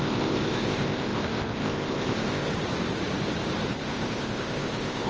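Waterfall roaring: loud, steady rushing of falling water with no let-up.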